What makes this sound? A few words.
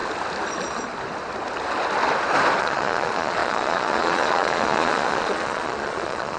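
waves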